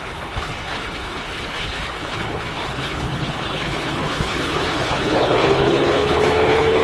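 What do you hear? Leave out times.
Mercruiser 4.3-litre V6 stern drive powering a Bayliner 192 runabout on the water, with its wake rushing and wind on the microphone.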